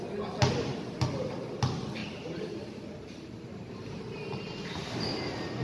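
A basketball bounced three times on the court floor, about two-thirds of a second apart: the free-throw shooter's dribbles before the shot. Crowd voices run underneath.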